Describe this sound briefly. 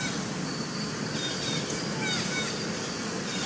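Outdoor woodland ambience.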